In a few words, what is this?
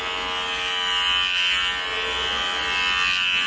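hair clippers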